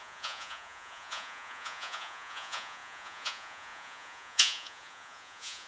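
Irregular light clicks and taps of a small hand tool and loose parts being handled while assembling and adjusting a heavy-duty leather sewing machine, with one sharper click about four and a half seconds in. The machine's motor is not running.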